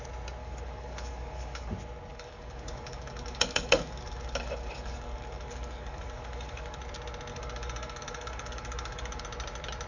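Metal tweezers dipping a veneer piece into hot sand in a cast iron skillet, with a few sharp clicks of metal on the pan about three and a half seconds in, over a faint steady hum.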